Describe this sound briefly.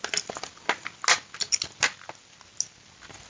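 A person chewing and biting grilled chicken, with wet mouth clicks and small crunches coming in irregular clusters between quiet gaps.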